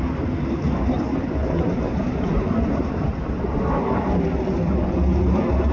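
Race cars' engines running at speed around a road course, heard from afar as a steady mechanical drone that gets louder near the end.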